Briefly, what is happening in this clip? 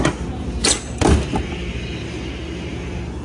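Glass Coca-Cola bottle clunking and clinking against the metal rack of a vintage bottle vending machine as it is pulled out.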